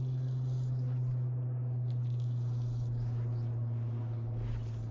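A loud, steady low hum held at one unchanging pitch, with a patchy hiss above it.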